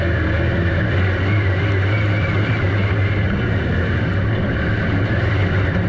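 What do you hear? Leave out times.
Dirt track race car engine running hard, its revs climbing and dropping again and again as the car laps.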